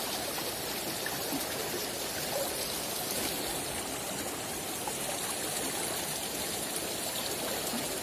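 Shallow river running over stones, a steady rush of flowing water.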